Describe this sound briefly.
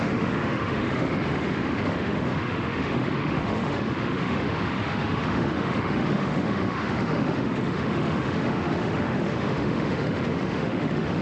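Steady road and tyre noise with wind rush from a car cruising at highway speed, an even rumble that holds level throughout.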